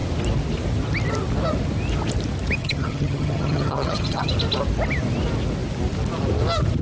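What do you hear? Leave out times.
Mallard ducklings giving many short, faint peeps, with a few louder duck calls among them.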